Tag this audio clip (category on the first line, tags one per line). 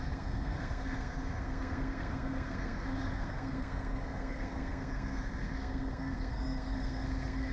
Soundscapes > Nature
sound-installation
natural-soundscape